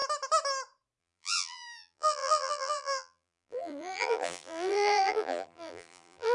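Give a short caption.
Rubber squeaky dog toy being squeezed over and over: short, high squeaks in quick clusters, each dipping in pitch.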